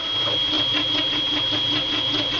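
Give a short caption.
FDM 3D printer running a print: stepper motors whirring and chattering as the print head makes quick short moves, over a steady high whine. The sound steps louder and softer several times as the moves change.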